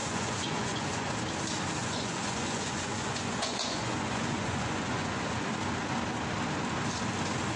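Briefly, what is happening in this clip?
Restaurant gas wok burner running with a loud, steady rushing noise under a wok of frying rice.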